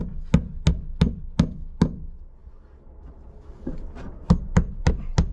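Hammer driving nails through the nail slots of vinyl siding: a quick run of about seven blows, a pause of about two seconds, then about six more blows.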